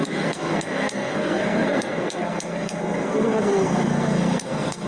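Hammer striking a steel blade held against a horse's hoof to pare the hoof wall: sharp metallic taps in three short runs of three or four blows, about three a second, with pauses between.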